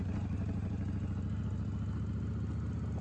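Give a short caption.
Suzuki Intruder V-twin motorcycle engine running steadily at low speed.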